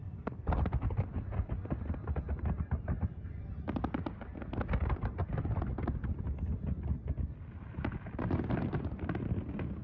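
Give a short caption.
Large fireworks display: many aerial shells bursting in quick, overlapping succession, with a haze of crackle between the bangs.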